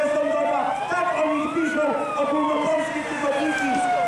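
A siren wailing: its pitch rises for about two seconds, then falls slowly, with voices underneath.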